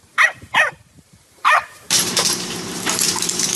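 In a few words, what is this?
dog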